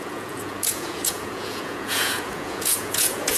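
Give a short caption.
Scissors snipping through thin dry broom-stick slivers: sharp single snips spaced out.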